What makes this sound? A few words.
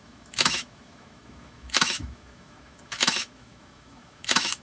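click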